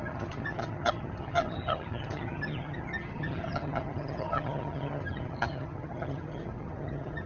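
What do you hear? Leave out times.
Rainbow lorikeets calling in short, shrill screeches, scattered irregularly throughout, over a steady low rumble.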